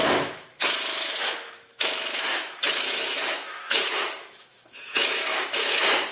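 Impact wrench hammering on a leaf-spring bolt in repeated short bursts, about eight of them, each half a second to a second long, as the new leaf springs' bolts are run down.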